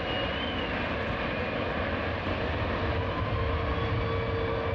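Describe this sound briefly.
Boeing 777 jet airliner's twin engines running at high power as it rolls down the runway: a steady, heavy jet noise with a whine that sinks slowly in pitch as the aircraft moves away.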